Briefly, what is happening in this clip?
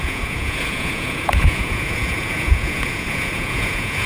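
Whitewater rapids rushing steadily around a kayak, heard close up from a camera on the boat.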